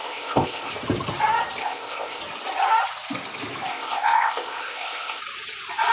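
Water trickling and dribbling, with a few short, faint calls in between.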